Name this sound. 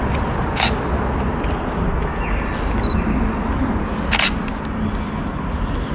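camera shutter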